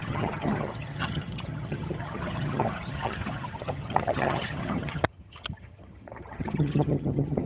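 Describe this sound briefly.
Touring canoe being paddled through floodwater: irregular paddle splashes and water sloshing against the hull, with wind rushing over the microphone.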